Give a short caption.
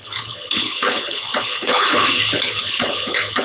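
Onions, tomatoes and spices sizzling softly in a pressure cooker pot.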